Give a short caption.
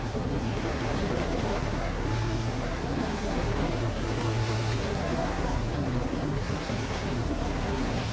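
A boat motor running steadily under way, with water rushing past the hull and wind buffeting the microphone.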